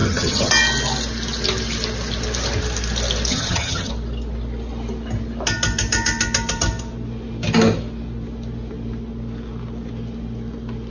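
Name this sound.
water tap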